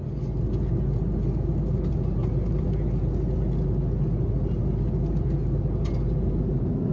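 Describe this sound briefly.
Airbus A330-300 airliner heard from inside the cabin: a steady, loud rumble of jet engines and airflow.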